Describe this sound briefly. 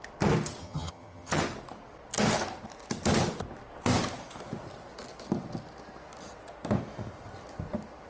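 Hard knocks on a shipping crate as it is being opened.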